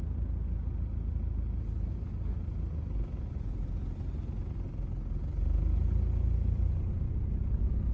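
Low, steady rumble of a car being driven, heard from inside, with engine and road noise. It grows louder about five and a half seconds in.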